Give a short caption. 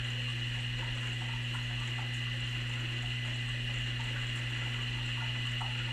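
Reef aquarium sump equipment running, its pumps and protein skimmer giving a steady low hum with a faint high whine over it, and water splashing and trickling through the sump.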